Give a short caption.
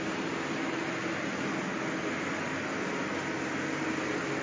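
Long-reach demolition excavator's diesel engine and hydraulics running steadily, with a droning tone that shifts in pitch a few times.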